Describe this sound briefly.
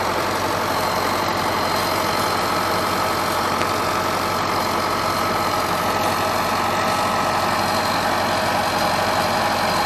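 Crawler tractor's diesel engine idling steadily.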